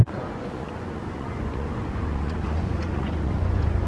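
A low drone inside a car cuts off abruptly a quarter second in. Steady outdoor parking-lot ambience follows: an even hiss with a faint low rumble of traffic.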